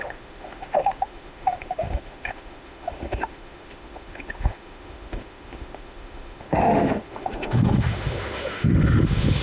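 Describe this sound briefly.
Muffled underwater sound of a hand digging through sand and stones on the sea bottom: scattered clicks and knocks of rocks.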